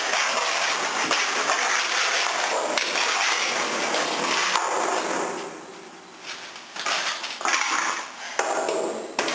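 A shovel scraping sludge across the metal floor of a garbage truck's body: one continuous scrape for about six seconds, then several shorter scrapes and knocks.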